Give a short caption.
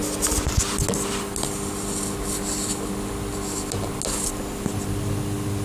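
Handling noise from a phone held against an aquarium.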